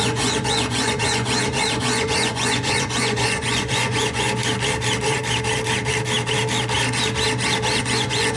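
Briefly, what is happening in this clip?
The 200-grit diamond stone of a Wicked Edge Generation 3 Pro sharpener is scrubbed rapidly back and forth along one side of a clamped knife blade, giving an even, rhythmic rasp of abrasive on steel. This is the coarse-grit stage on one side, meant to raise a burr on the edge.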